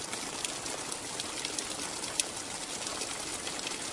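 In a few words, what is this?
rain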